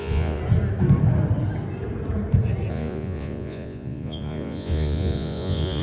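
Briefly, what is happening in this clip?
Indoor volleyball rally: repeated thuds of the ball being served, hit and bouncing on the hardwood court, echoing in a large gym.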